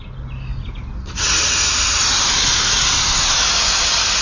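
Refrigerant gas spraying out at the hose fitting on a recovery cylinder's valve: a loud, steady hiss that starts suddenly about one and a half seconds in.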